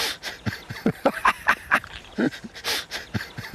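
A man laughing hard: short, pitched bursts of laughter broken up by wheezing, panting breaths.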